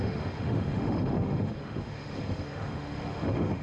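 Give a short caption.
A loud, steady engine drone: a low hum with several high, steady whining tones over a rough rumble.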